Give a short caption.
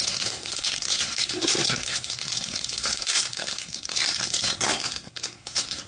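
Foil wrapper of a Topps Match Attax trading-card pack being torn open and crinkled by hand: a dense, irregular crackle with sharper rips.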